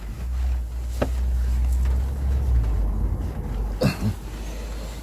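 Low muffled rumble of a microphone being handled and jostled as someone shifts about in a cramped space, loudest for a couple of seconds early on, with a single sharp click about one and a half seconds in and a short rustle near the end.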